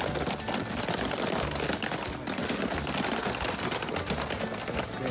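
Footsteps on a stone-paved path: a dense, irregular run of clicks and scuffs.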